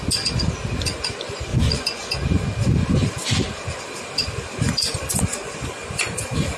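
A metal spoon clinking lightly against a glass bowl in scattered small ticks while mango oil is spooned onto puffed rice, over an uneven low rumble of handling noise.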